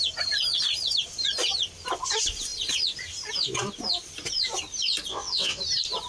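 Domestic chickens clucking, with a steady stream of short, high, falling chirps, several a second.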